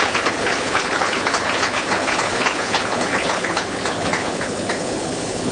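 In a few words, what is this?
applause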